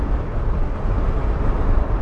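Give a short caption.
Steady rumble of riding on a KTM 390 Adventure motorcycle.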